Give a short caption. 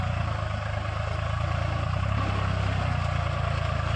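Diesel tractor fitted with iron cage wheels, its engine running steadily while working in flooded mud.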